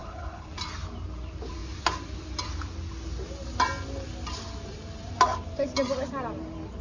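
Metal spatula stirring and scraping chopped eggplant and vegetables in a wok, with a faint frying sizzle and about six sharp clanks of the spatula against the pan.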